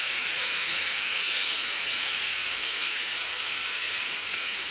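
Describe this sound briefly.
Beef steaks sizzling steadily on a portable gas grill, a continuous high hiss.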